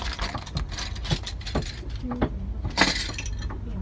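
A bundle of dry bamboo drinking straws clattering and clicking together as it is handled. There is a denser clatter at the start and again about three seconds in, with scattered single clicks between.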